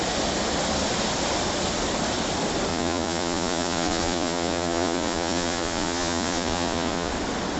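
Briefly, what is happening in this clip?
WashTec SoftCare 2 Pro rollover car wash at work: rotating brushes scrubbing a car while water sprays over it, a steady loud rushing and splashing.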